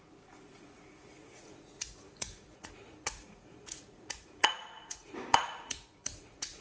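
Stone pestle pounding garlic cloves and coriander in a stone mortar: sharp knocks about two to three a second, starting about one and a half seconds in, a few of them ringing briefly off the stone.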